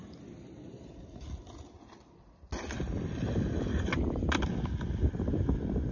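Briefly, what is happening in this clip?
Skateboard on coarse asphalt.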